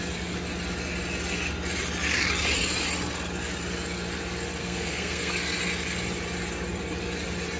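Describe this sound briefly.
A 1/24-scale slot car running laps on a plastic slot-car track: the whir of its small electric motor and gears with the rasp of its guide and pickup braids in the slot.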